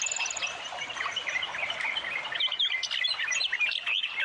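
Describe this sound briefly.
Dense chorus of wild songbirds, many overlapping chirps, twitters and trills.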